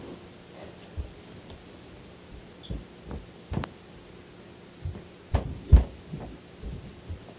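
Scattered faint thumps and knocks over a quiet room, irregular and a second or so apart, with the loudest pair about five and a half seconds in.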